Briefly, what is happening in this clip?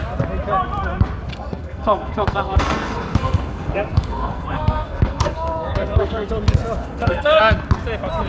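Football being kicked and bouncing on artificial turf.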